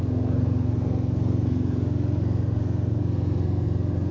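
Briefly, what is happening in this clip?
Tow boat's engine running steadily under way, a constant low drone, with the rush of the churned wake and spray under it.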